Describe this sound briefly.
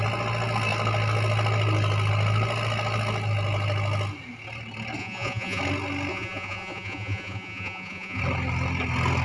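JCB 3DX backhoe loader's diesel engine running and revving up again and again under hydraulic load as the front bucket scoops earth and lifts it. It is loudest while the loaded bucket is being raised.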